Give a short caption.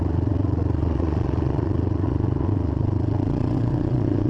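ATV engine running steadily under way.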